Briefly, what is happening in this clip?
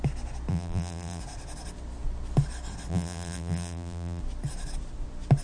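Stylus drawing on an iPad Pro screen covered with a paper-texture film, its bare nib making scratchy strokes and light taps.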